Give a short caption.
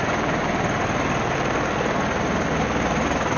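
Loud, steady rotor and turbine noise of MV-22B Osprey tiltrotors and CH-53E Super Stallion helicopters.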